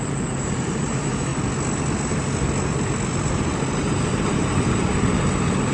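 Tracked rice combine harvester with a Mitsubishi 6M61 six-cylinder diesel engine, running steadily under load while it cuts and threshes rice. It grows slightly louder as it draws nearer.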